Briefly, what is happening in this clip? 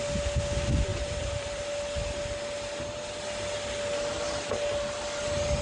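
Vacuum cleaner running steadily with a high, even whine while vacuuming a car's interior.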